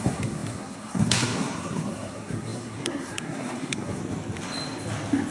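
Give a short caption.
Hoofbeats of a show jumper cantering on the sand footing of an indoor arena, a run of soft, irregular thuds.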